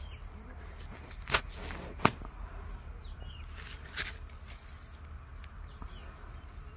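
Outdoor field ambience with a steady low rumble and faint bird chirps, broken by two sharp clicks about a second and a half and two seconds in, and a short crackle about four seconds in.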